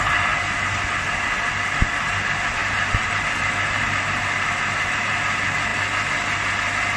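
Bench-top metal lathe (Bumafer TM8-500 / TL0820) switched on, its motor and spindle gearing running with a steady whine over a low hum. It stops with a click about six and a half seconds in.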